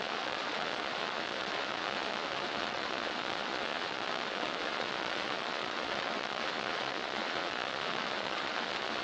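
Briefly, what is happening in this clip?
A tall mountain waterfall pouring onto rocks: a steady, even rush of falling water, running high with spring snowmelt.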